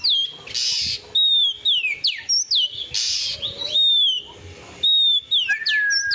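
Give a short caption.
Oriental magpie-robin (kacer) singing loudly.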